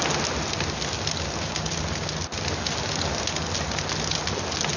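Fire burning: a steady rush of flames with a low rumble and scattered sharp crackles and pops. It dips briefly about halfway through and cuts off suddenly at the end.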